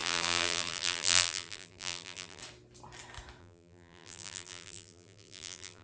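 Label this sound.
markers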